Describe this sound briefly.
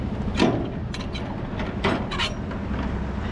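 Semi-truck diesel engine idling steadily, with a dozen or so sharp, irregular metallic clanks and clicks from the tractor-trailer hook-up.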